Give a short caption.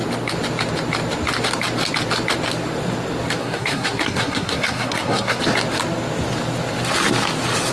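A handheld flour sifter cup worked over a stainless-steel bowl gives a fast, uneven run of clicks and rattles as flour falls through the mesh into the crepe batter.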